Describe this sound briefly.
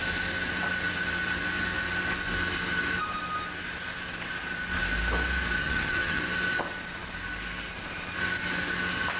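Large vertical band saw running and ripping wooden boards: a steady high whine and hiss from the blade over a low rumble that swells and eases as each board is fed through, with occasional light knocks of boards being handled.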